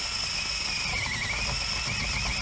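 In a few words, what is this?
wire wheel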